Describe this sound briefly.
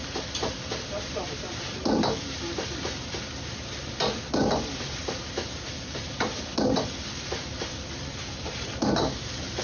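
Fried rice sizzling in a wok on a gas burner, with a metal ladle clanking and scraping against the wok in irregular clusters of sharp strikes.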